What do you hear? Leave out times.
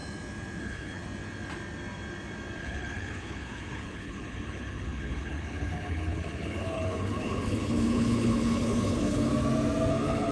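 Queensland Rail suburban electric multiple-unit train moving along the platform, its motors whining in tones that glide up and down over a low rumble of wheels.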